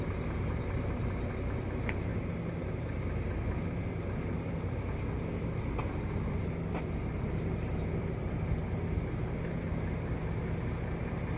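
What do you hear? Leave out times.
Diesel engine of a Volvo truck-mounted knuckle-boom crane running steadily while the crane lifts a load.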